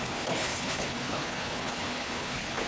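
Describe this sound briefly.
Beech 18 cabin door being worked open: a few scattered clicks and knocks of the latch and door.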